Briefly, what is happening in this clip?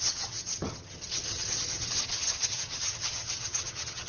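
Fingers scratching and rubbing through a short beard right against a fluffy-windscreened microphone, sometimes with a thin plastic glove, giving a dense crackly scratching. A steady low hum runs underneath.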